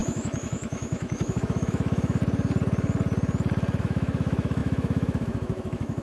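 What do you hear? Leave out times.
Small motorcycle engine running while riding along.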